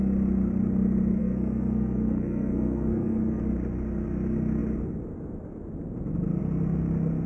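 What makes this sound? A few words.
RC car engine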